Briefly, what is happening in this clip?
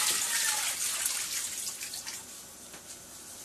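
Roosters crowing repeatedly.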